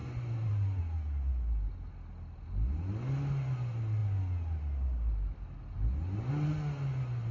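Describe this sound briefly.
2011 Mini Cooper S's turbocharged 1.6-litre four-cylinder engine revved through a Magnaflow aftermarket exhaust.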